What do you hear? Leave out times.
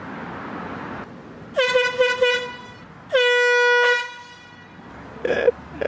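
Air horn blasting in repeated honks.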